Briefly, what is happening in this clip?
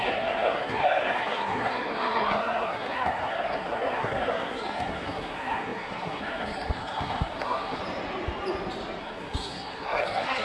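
A basketball bouncing on a gym's hardwood court during play, under the steady babble of spectators' voices echoing in the hall.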